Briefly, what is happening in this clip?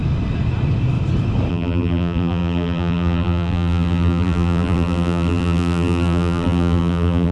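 Steady outdoor city noise: a continuous low rumble of traffic and street sound, with no single event standing out.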